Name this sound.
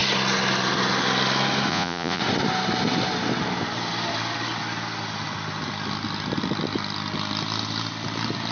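tractor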